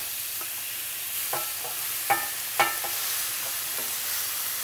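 Raw ground beef sizzling as it is scraped from a bowl into a hot enamelled cast-iron skillet with a wooden spatula, with three sharp knocks from the spatula and bowl around the middle.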